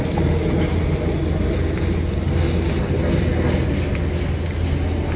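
Steady low rumbling outdoor background noise, like wind on the microphone, with faint scrapes of a spatula stirring food in a metal wok.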